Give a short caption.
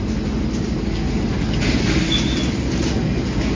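Supermarket ambience: a steady low rumble.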